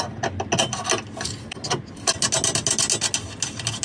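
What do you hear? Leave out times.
Metal parts of a hand-built steel machine being taken apart by hand: an irregular run of clicks, knocks and clinks of metal on metal.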